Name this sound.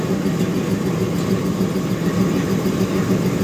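diesel locomotive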